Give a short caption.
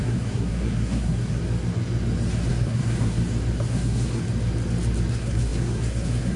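A steady low hum.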